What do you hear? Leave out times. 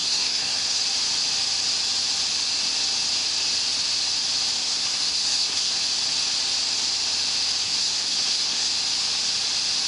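Audi A4 1.9 TDI four-cylinder turbodiesel idling on a chassis dyno, with the dyno cell's large cooling fan running.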